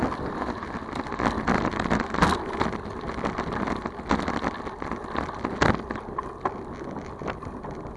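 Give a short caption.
Bicycle riding over a rough dirt track: the tyres crunch and crackle over gravel, with frequent clicks and rattles.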